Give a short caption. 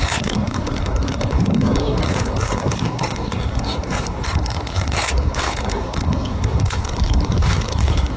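Rapid, irregular clicking and clacking of a 3x3 puzzle cube's layers being turned by hand, over a low steady rumble.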